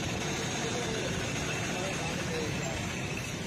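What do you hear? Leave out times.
Busy street noise: voices of a crowd mixed with road traffic, cars and motorbikes passing.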